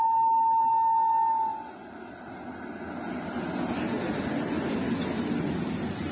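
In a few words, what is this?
freight train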